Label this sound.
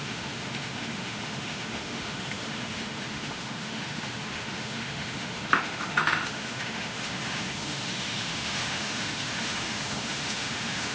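frying food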